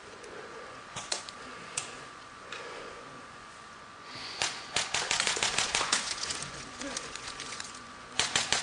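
Airsoft guns firing: a few scattered single shots, then a long rapid string of snapping shots about five seconds in, and a quick burst of about five shots near the end.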